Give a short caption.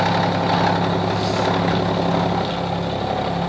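Milling machine running.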